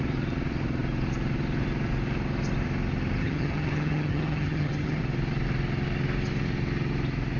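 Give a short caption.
An engine runs steadily with a low hum.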